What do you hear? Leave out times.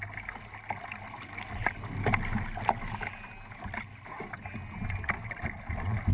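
Water rushing and splashing along the hull of a 29er skiff under sail, mixed with wind noise on the microphone, with scattered knocks as the crew move about the deck.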